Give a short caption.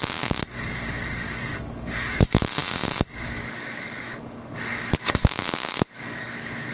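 Wire-feed welder stitch-welding a sheet-metal patch panel into a truck's engine bay.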